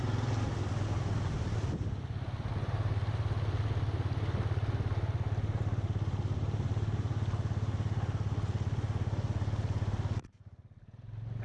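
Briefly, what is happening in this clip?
Honda Foreman 500 ATV's single-cylinder engine running steadily.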